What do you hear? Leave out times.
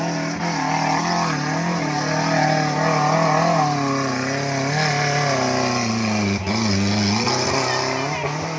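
Off-road 4x4 engine revving hard under load while climbing a slippery mud track, its pitch rising and falling repeatedly as the throttle is worked.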